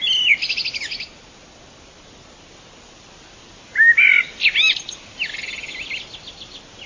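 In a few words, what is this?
songbird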